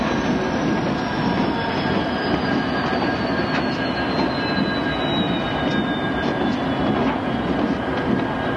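Union Pacific diesel-electric locomotives rolling slowly past, engines running with a steady rumble. A high whine falls slowly in pitch throughout.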